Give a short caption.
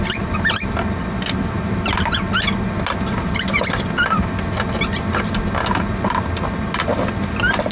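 Ceramic mugs and dishes clinking and knocking as they are set down on a wooden cupboard shelf: many short, sharp clinks scattered irregularly.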